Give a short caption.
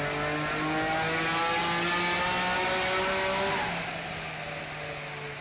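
Nissan Skyline R34 GT-R's twin-turbo RB26DETT straight-six on a full-throttle dyno power pull, its pitch climbing steadily through the revs.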